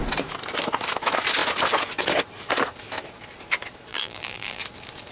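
Plastic packaging crinkling and rustling as it is handled, with irregular small clicks and taps from a plastic puck light being handled.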